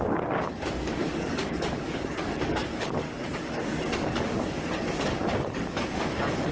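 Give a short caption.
Passenger train running over the tracks.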